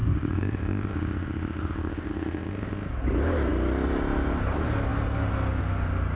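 Motorcycle engine pulling away under hard throttle, the revs climbing, breaking off briefly about two and a half seconds in as a gear is changed, then climbing again and levelling off.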